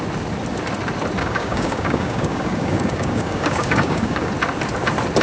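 Open safari vehicle driving over a rough dirt track: steady engine and road noise with knocks and rattles from the bodywork, coming thickest in the second half.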